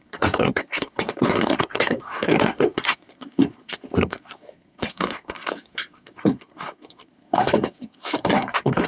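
Irregular crinkling, tearing and tapping of trading-card packs and cardboard boxes being handled and opened, in short uneven bursts with brief pauses between.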